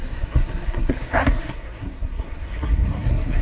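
Wind buffeting the microphone of a camera on a mountain bike going down a dirt singletrack, a loud uneven rumble, with scattered clicks and rattles from the bike and the trail.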